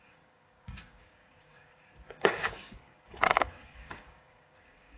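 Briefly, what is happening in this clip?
A clock ticking faintly, with several louder bursts of rustling and clicking handling noise.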